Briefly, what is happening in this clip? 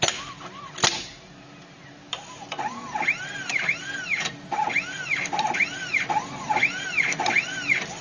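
3D CNC wire stripping, bending and cutting machine working through its cycle. Its motors whine in quick rising-and-falling sweeps as the head feeds and bends the wire, with sharp clicks, often in pairs, in between.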